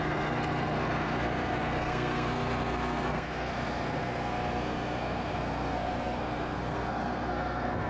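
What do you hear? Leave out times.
An engine idling steadily, a droning hum with a fixed pitch.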